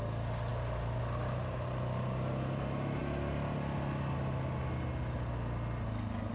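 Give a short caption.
Single-cylinder Yamaha ATV engine running under the rider.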